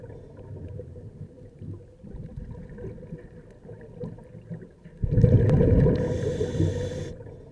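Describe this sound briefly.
A scuba diver breathing through a regulator underwater.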